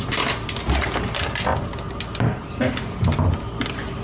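Metal spoon and knife clicking and tapping against a saucepan as seasoning is stirred into simmering chili: a string of irregular light clicks, with one sharper knock about two and a half seconds in.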